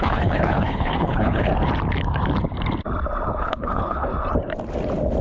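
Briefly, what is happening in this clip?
Rushing, churning water of a breaking wave close on a GoPro's microphone as the camera rides through the barrel.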